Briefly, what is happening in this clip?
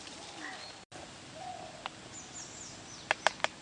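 Birds chirping in short high calls.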